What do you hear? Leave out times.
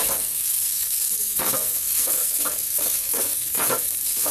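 Metal spatula stirring and scraping flattened rice (poha) in a metal kadai.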